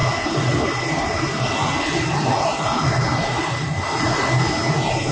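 Focus Alpha Max 6250 UV flatbed printer standing by with its fans and blower running: a steady whir with a thin, steady high whine.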